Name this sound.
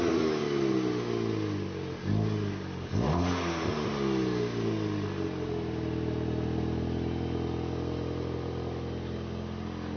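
car engine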